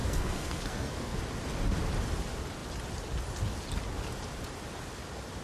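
Rain falling onto still water: an even hiss of rain with scattered individual drops ticking, over a low rumble that is strongest in the first couple of seconds and slowly eases off.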